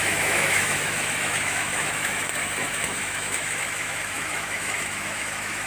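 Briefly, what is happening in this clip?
RAJ multicrop thresher (hopper model), driven by a tractor, running while threshing soybean.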